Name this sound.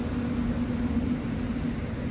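masking paper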